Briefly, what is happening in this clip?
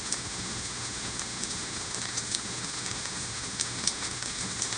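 A steady rain shower falling, with many single drops ticking sharply close by.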